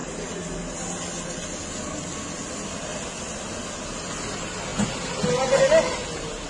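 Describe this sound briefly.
Vehicles driving past on a street, engines running, with indistinct voices in the background.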